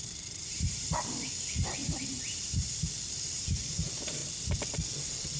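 Recorded heartbeat: low double thumps (lub-dub) about once a second, over a steady high hiss.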